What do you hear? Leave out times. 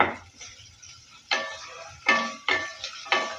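A spatula stirring shallots, green chilli and curry leaves as they fry in coconut oil in a non-stick kadai.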